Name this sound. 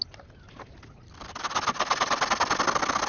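hand saw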